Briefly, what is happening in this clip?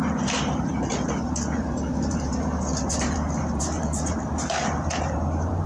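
A steady low hum, with light scattered clicks and scuffs of two dogs walking about on a gravel floor.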